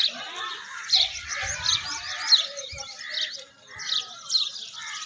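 Small birds chirping and twittering in a busy chorus, with short, sharp, high chirps that sweep down in pitch, repeating about once or twice a second.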